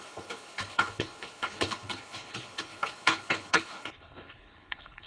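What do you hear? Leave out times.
Irregular sharp taps and clicks of claws against the glass of a lizard terrarium.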